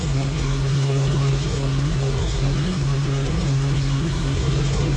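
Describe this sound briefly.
Helicopter in flight: a loud, steady drone of rotor and engine, with a strong low hum that holds one pitch throughout.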